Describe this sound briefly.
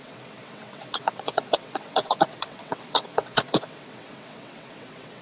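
Typing on a computer keyboard.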